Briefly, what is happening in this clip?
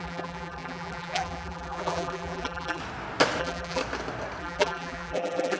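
Skateboard on pavement.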